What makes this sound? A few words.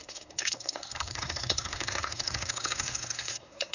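table saw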